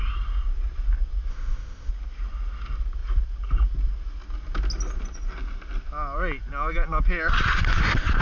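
Wind buffeting the microphone. Near the end, a loud stretch of wooden lumber scraping and knocking against the roof framing as it is worked into place.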